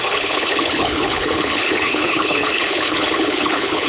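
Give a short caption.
Small rocky woodland stream trickling steadily over and between stones.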